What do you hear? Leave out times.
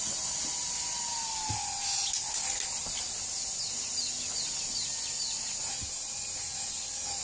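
Scattered sharp knocks and clicks from handling a rough wooden plank and a tape measure, over a steady high-pitched outdoor background hiss and a faint wavering tone.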